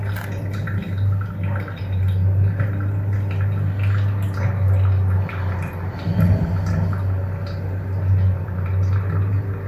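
Hot water poured in a thin stream from a gooseneck kettle into a V60 paper filter of fresh coffee grounds, then stopping while the wet coffee bed drains with small drips. A steady low hum runs underneath, and a soft knock comes about six seconds in.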